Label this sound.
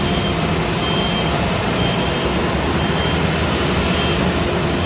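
jet airliner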